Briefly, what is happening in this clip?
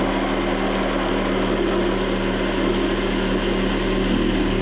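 Reciprocating saw running and cutting through the subfloor along the base of a wall, a loud steady motor buzz.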